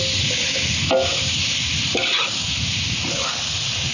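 Whole red chilies sizzling in a large metal wok while a metal spatula stirs them, with a steady frying hiss and short scrapes of the spatula against the pan about once a second.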